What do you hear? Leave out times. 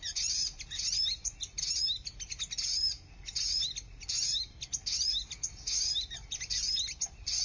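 Bird-trapping lure call played from a speaker.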